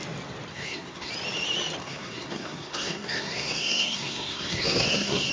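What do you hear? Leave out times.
Tamiya Clodbuster RC monster truck's twin electric motors and gearboxes whining, the pitch sweeping up and down again and again as the throttle is worked, over a steady hiss of rain.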